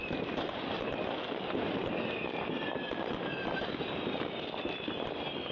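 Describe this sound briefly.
Many fireworks going off at once: a constant crackle of firecrackers with dozens of sharp bangs, and high whistles falling in pitch, several overlapping.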